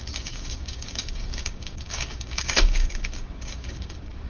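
Foil Pokémon booster pack wrapper crinkling and being torn open by hand: a run of quick, uneven crackles, loudest about three seconds in.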